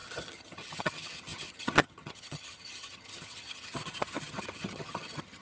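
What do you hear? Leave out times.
0000 steel wool scrubbing a cast aluminum table-stand base, a steady scratchy rubbing with occasional sharp knocks.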